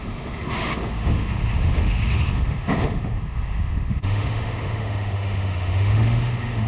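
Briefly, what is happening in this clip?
A Ford pickup's engine revving hard while its tyres spin and throw snow, with wind rumbling on the microphone.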